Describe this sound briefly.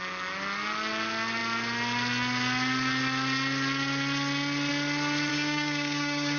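Small brushless outrunner motor spinning a 6x4.5 ABS propeller on a thrust stand, run up to hover-level thrust of about 150 grams.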